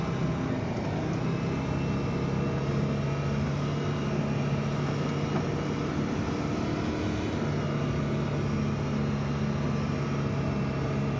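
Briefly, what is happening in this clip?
Range Rover V8 engine running steadily while pulling on a tow strap through snow and mud ruts.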